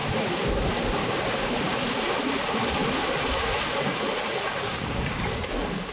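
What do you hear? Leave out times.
Rockfall: rocks and debris tumbling down a steep rocky slope in a continuous rushing rumble.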